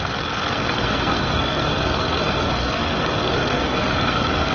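Car engine idling steadily, heard faintly.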